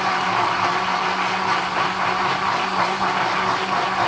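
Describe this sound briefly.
Countertop blender motor running steadily, blending spinach, banana and water into a smoothie.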